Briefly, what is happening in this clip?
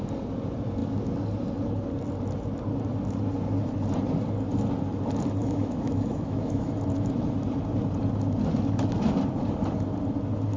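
Mercedes Sprinter minibus on the move, heard from inside the cabin: a steady engine and road hum, with a few short knocks and rattles here and there.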